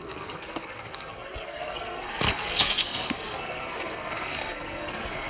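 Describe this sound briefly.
Electric motor of a 1/10-scale RC crawler whining, its pitch rising and falling as the throttle changes, over a steady bed of water sound.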